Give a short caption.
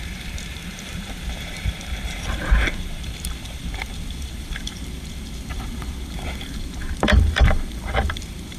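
Underwater sound on a spearfishing dive.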